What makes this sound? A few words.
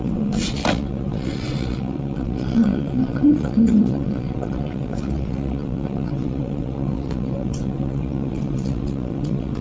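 bowl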